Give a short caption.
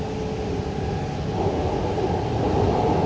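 Putrajaya Line MRT train running, heard from inside the car.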